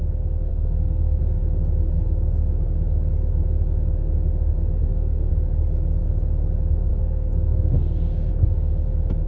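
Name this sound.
car engine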